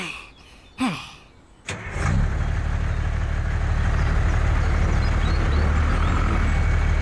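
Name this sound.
vehicle engine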